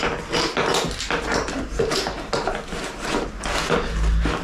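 Hand tools clinking and knocking against each other while being slid into and rummaged for in the fabric pouches of a tool belt, with the pouches rustling: an irregular run of small clicks and knocks.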